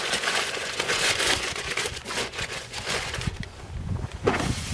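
Crumpled newspaper packing rustling and crinkling as hands dig through it, a continuous run of soft crackles.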